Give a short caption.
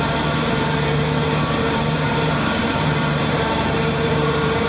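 Steady mechanical drone of the Great Elephant of Nantes, a giant walking machine, its engine and hydraulic drive running as it moves.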